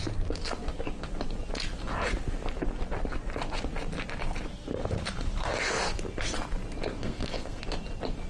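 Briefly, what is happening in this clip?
Close-miked chewing and wet mouth sounds of a person eating cream cake with berry filling: a dense, irregular run of smacks and clicks.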